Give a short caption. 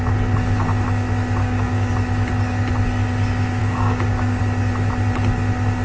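Steady electrical mains hum on the recording, with a few faint mouse clicks.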